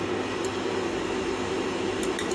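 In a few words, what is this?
whisk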